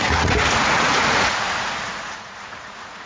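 Audience applauding at the end of a speech. The clapping dies away over about two seconds, with a couple of low thumps near the start.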